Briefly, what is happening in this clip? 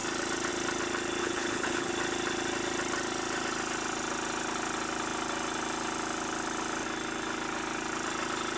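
Live-steam model locomotive's engine running steadily on compressed air, with a dense hiss of exhausting air, working its axle pump to feed water into the boiler.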